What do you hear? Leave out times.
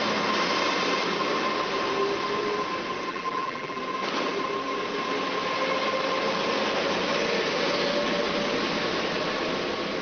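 Nine-coach Great Western Railway Intercity Express Train running close past the platform as it pulls out, with a steady whine that rises slowly in pitch as it gathers speed.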